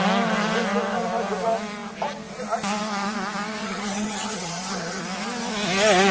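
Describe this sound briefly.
85cc two-stroke motocross bikes racing, their engines revving up and down over and over as the riders work the throttle, with more than one bike heard at once.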